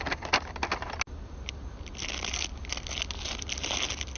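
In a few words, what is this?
plastic wrap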